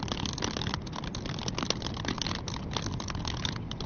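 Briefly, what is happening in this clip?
Many light clicks and rustles of small objects being handled up close, coming irregularly throughout.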